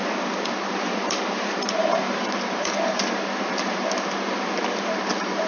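Computer keyboard keys clicking as code is typed: a handful of separate keystrokes, spaced unevenly about half a second to a second apart, over a steady hiss and low hum.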